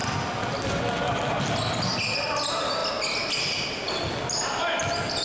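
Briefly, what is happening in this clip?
Sounds of a basketball game in a large hall: the ball bouncing on the wooden court, sneakers squeaking and players' voices calling out, all echoing.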